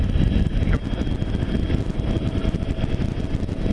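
Helicopter hovering: rotor and turbine running as a steady low rumble with a faint steady high whine, heard through the open cabin door with wind on the microphone.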